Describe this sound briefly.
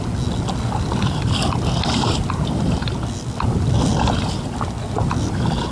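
Lake water slapping and lapping against the hull of a small Sun Dolphin Pro 120 fishing boat, with scattered light clicks and knocks.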